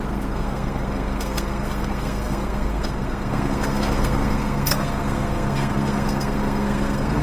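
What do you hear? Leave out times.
Fishing boat's engine and hydraulic longline hauler running steadily as the line is hauled aboard.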